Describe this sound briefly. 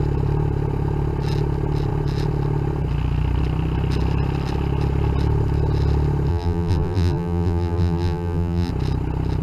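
Yamaha XJ6N's inline-four engine running steadily at low speed through a newly fitted aftermarket exhaust, with light clattering on top.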